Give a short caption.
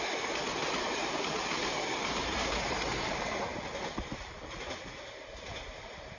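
Steam locomotive Tangmere, a Bulleid Battle of Britain class Pacific, passing at speed through a station with its train of coaches.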